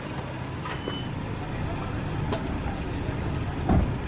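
Honda Mobilio's engine running with a steady low rumble, growing slightly louder as the car creeps forward to pull out. A few light clicks, and a sharp knock near the end.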